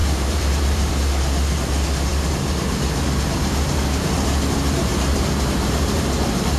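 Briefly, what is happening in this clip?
Loud, steady din of a ship's engine room, dominated by a deep low hum from the running marine diesel engine and auxiliary machinery.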